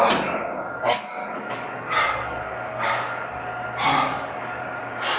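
Heavy, rapid breathing of a man recovering from an exhausting high-intensity strength set taken to failure: hard, noisy breaths about once a second.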